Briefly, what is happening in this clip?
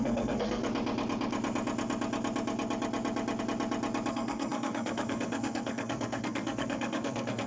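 Vintage front-loading washing machine in an unbalanced spin: the drum and motor run steadily with a fast, even pulsing beat, heard from inside the cabinet.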